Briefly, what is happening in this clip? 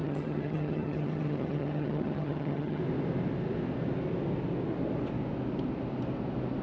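Steady road and engine rumble heard inside a moving truck's cabin, an even low noise with no change in level.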